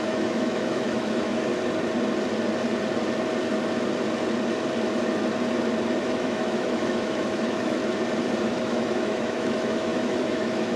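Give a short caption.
Film projector running: a steady mechanical hum and hiss with a constant mid-pitched tone.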